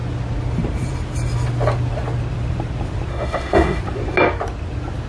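Cover of a Vestax PDX-2000 turntable motor being pulled off and handled: faint rubbing and scraping, then a knock and a sharp click a little after four seconds in as the parts knock together.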